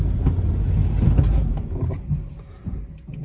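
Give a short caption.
Low rumble of a road vehicle on the move, heard from inside, with a few faint clicks.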